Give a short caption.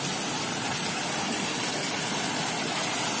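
Steady rushing of water spouts pouring from a wall into a shallow pool, with a child's splashing as he slides in and wades through the water.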